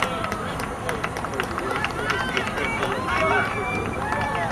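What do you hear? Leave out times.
Players calling and shouting to each other across an outdoor soccer field, many short rising-and-falling calls, with scattered sharp taps over a steady background hum.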